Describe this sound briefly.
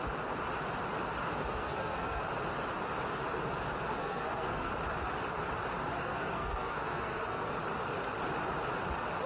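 A small waterfall pouring into a rock pool, a steady rush of water.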